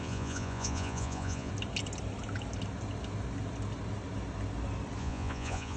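Liquid fertiliser trickling from a bucket's plastic tap into a plastic jerry can, with small drips and splashes, over a steady low rumble.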